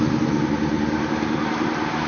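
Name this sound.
motorcycle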